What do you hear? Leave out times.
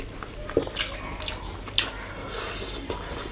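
Wet, sticky clicks and squelches of rice and curry gravy being mixed and eaten by hand, with mouth smacking and chewing.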